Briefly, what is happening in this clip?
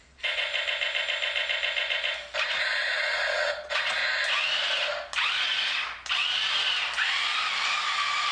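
Small electric gear motors of an A6 Leopard RC toy tank whirring in start-stop bursts as the turret traverses and the tracks drive. The early bursts have a fast, even whirr. Later runs whine, rising and dipping in pitch as the motors speed up and slow down.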